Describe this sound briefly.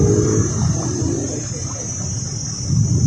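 A big hooked fish thrashing at the water's surface as it is landed by hand.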